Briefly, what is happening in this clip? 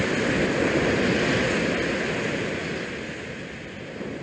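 Wind buffeting a GoPro's microphone on an open ship deck.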